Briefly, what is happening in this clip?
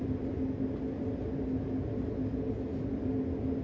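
A steady low hum with two constant pitches, holding level throughout, with a few faint ticks over it.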